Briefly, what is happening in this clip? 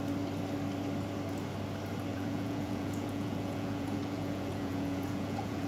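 Reef aquarium equipment running: a steady electric hum from the water pumps under a constant rush of moving, splashing water.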